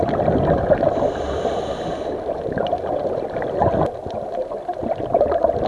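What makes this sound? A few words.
breathing underwater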